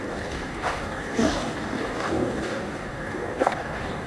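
Harbour water lapping and sloshing against a jetty wall, with three short splashes about 1, 1.3 and 3.4 seconds in, as a hand holds a caught wrasse in the water to revive it.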